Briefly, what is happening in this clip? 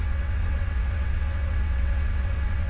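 A steady low electrical hum with fainter steady higher tones above it.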